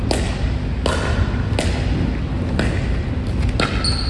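Irregular sharp knocks of pickleballs, about one a second, echoing in a large hall over a low steady rumble, with a brief high squeak near the end.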